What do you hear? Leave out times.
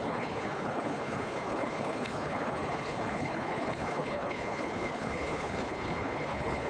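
Beijing Subway Line 1 train moving alongside the platform: a steady loud rumble with a high, even whine running through it and a couple of faint clicks.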